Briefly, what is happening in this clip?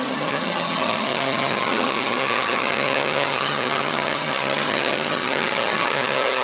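Modified mini pulling tractor's engine at full throttle under load as it drags a weight-transfer sled.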